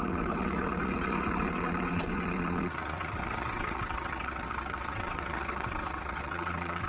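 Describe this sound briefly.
MK4 Volkswagen Jetta's turbocharged 2.0 engine idling through a homemade 3-inch turbo-back exhaust with two small race mufflers in a row.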